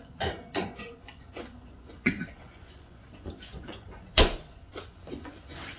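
A metal fork clicking and scraping against a plate as food is picked up, in a series of light taps, the sharpest clinks about two and four seconds in, with soft chewing between.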